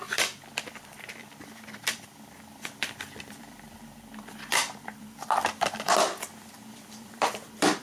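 Plastic DVD keep case being handled: irregular clicks and knocks of its hinged disc trays and discs, with a quick cluster a little past the middle and two sharp clicks near the end.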